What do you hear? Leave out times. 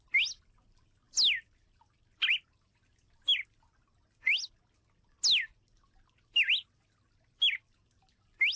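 Galo de campina (red-cowled cardinal) singing.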